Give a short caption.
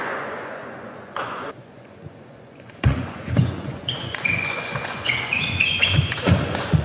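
A table tennis rally.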